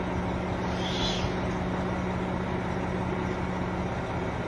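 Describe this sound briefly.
JR Hokkaido KiHa 261 series diesel limited express idling with a steady hum.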